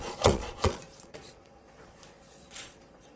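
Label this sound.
knife chopping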